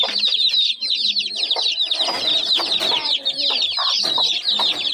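A brood of chicks peeping rapidly and without a break in high-pitched falling chirps, with a mother hen clucking beneath them.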